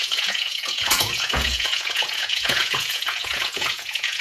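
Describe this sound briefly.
Chicken deep-frying in hot oil, a steady sizzle and crackle.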